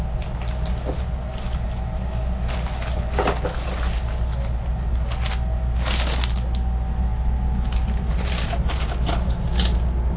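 Thin plastic wrapping crinkling and rustling in irregular bursts as a disposable razor is unwrapped from its bag, over the steady low rumble of the Sunrise Seto sleeper train running.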